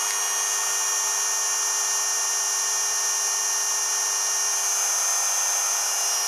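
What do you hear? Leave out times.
Electric motor spinning the RAG v1.4 generator's rotor, a steady high-pitched whine of several tones. Its speed rises slightly while both regen coils are loaded.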